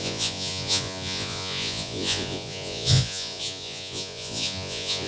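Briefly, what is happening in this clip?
Hands squeezing and pulling very wet, sticky flour-and-water dough, making short sticky clicks and squelches.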